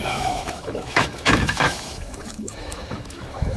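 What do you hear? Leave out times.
Handling noises on a fiberglass boat deck as a netted flounder is unhooked and laid down.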